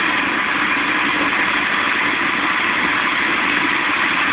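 Heavy rain falling with a steady hiss.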